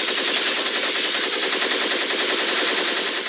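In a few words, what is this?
gunfire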